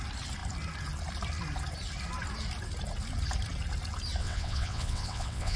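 Steady trickle of running water with faint voices in the background and a few short, faint high chirps.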